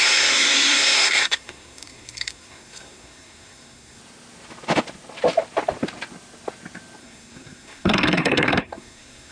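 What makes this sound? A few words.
metal parts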